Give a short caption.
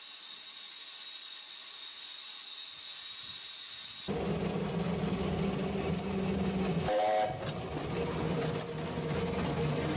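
A pressure washer sprays with a steady high hiss.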